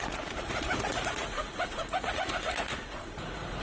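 Domestic Van pigeons cooing in short repeated calls, with a few sharp clicks among them.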